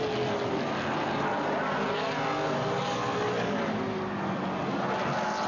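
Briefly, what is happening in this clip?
Several late model stock car V8 engines racing around a paved oval at speed, their overlapping engine notes rising and falling in pitch as the cars pass.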